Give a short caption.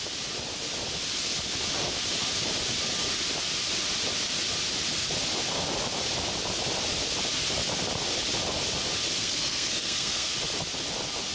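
Crushed stone pouring from a shiploader's conveyor chute into a lake freighter's cargo hold.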